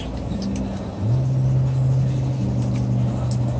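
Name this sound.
motor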